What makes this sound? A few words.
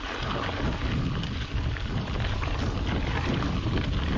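mountain bike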